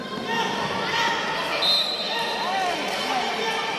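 Players and spectators shouting during a kho-kho game, with running feet on the court, echoing in a large indoor sports hall. A short high tone sounds about two seconds in.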